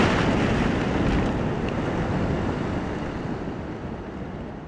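Sea surf washing over shoreline rocks: a rushing swell at the start, then a steady wash of water that fades out gradually.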